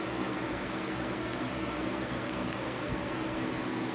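Steady low machine hum with background hiss, broken by a few faint clicks about one and a half seconds in and again near the three-second mark.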